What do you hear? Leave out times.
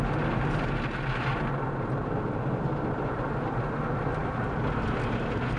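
Automatic car wash running over a car, heard from inside the cabin: water spraying and splashing against the windshield over a steady low machine hum.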